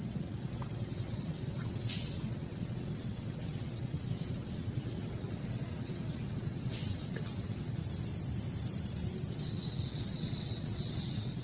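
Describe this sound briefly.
Steady, high-pitched chorus of insects: a continuous shrill buzz that does not change, over a low rumble, with a few scattered sharp clicks.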